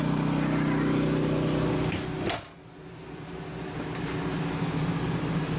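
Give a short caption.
Champion 2800-watt inverter generator running steadily under the load of an RV's 15,000 BTU air conditioner, a loud engine hum.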